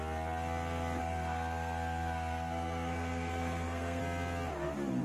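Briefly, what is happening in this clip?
250 cc sport motorcycle engine held at steady high revs on the drag strip start line.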